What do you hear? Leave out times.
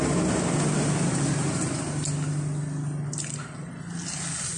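Wet sucking and squishing mouth sounds of someone sucking on an ice pop, with a few sharp clicks.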